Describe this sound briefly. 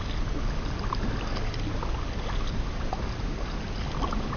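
Double-bladed kayak paddle dipping in calm river water, with water trickling and dripping off the blades in scattered small splashes. A low steady rumble runs underneath.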